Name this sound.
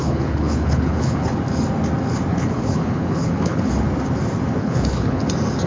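cat brush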